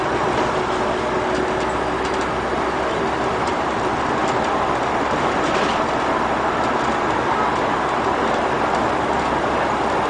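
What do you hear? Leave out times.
Bus driving at speed on an open road, heard from the driver's cab.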